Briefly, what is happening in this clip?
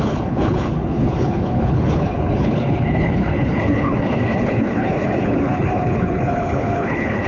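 Lille Breda light-rail tram rolling past close by over rail points, with a continuous rumble of wheels on rail.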